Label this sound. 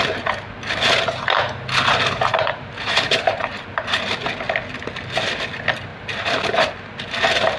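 fortune sticks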